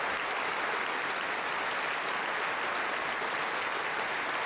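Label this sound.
audience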